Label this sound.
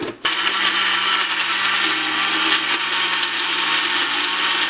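blender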